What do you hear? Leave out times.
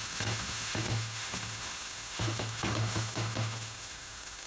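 Stuffed msemen dough frying in oil on a hot griddle pan.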